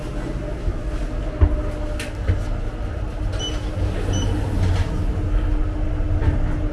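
Elevator car running: a low rumble with a steady hum, a thump about one and a half seconds in, and two short high beeps less than a second apart near the middle.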